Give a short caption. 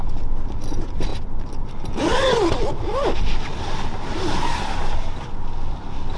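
Zip on a padded fabric rifle bag being pulled open, with the bag's fabric scraping, over a steady low rumble.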